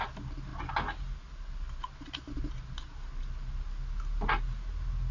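Plastic fountain pen parts being screwed back together by hand: a few short scrapes and faint clicks of plastic threads and barrel against fingers, the loudest scrape about four and a half seconds in, over a steady low hum.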